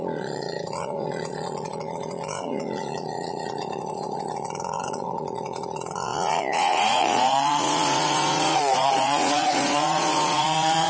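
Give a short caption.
Two-stroke chainsaw ripping lengthwise along a log.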